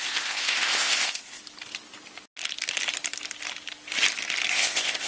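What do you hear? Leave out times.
Thin clear plastic bags crinkling as they are picked up and handled, in several bursts with short pauses between them.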